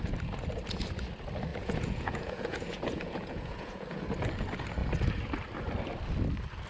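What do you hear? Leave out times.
Mountain bike rolling down a rocky, gravelly trail: tyres crunching over loose stones and the bike rattling with constant knocks.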